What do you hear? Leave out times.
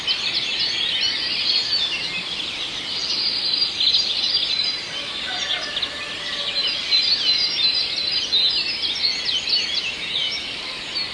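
A dense chorus of many small birds chirping and twittering without pause, with a thin, steady high note that comes and goes.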